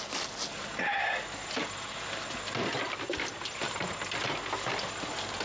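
Irregular clatter of household items being handled and packed into a plastic milk crate: a thermos, a jug and cans knocking against each other and the crate, with a brief rustle about a second in.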